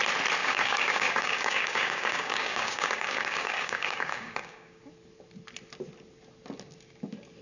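A hall audience applauding, a dense spell of clapping that fades out about four seconds in, followed by a few scattered knocks.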